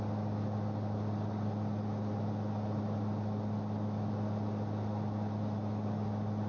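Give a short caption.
Engine drone heard inside the cabin of a small airliner in cruise flight.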